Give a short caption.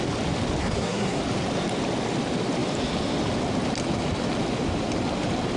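Wind blowing across the microphone: a steady rushing noise with uneven low rumbling buffets, and a few faint ticks.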